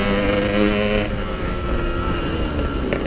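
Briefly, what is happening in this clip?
Two-stroke Yamaha motorcycle engine ridden on the road.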